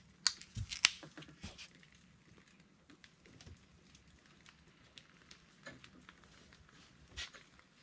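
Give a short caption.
Fish cooking over high heat in a metal bowl: scattered crackles and clicks.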